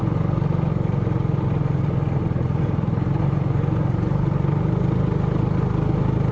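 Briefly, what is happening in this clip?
Trailmaster Hurricane 200X mini bike's single-cylinder four-stroke engine running steadily under way on a sandy trail.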